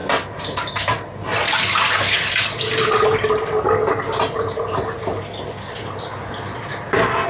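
Water splashing and sloshing as raw beef chunks are rinsed by hand in a stainless steel pot in a kitchen sink, with a few sharp clinks near the end.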